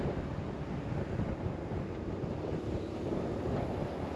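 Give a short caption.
BMW R 1150 RS boxer-twin engine running under way, with wind rushing over the microphone.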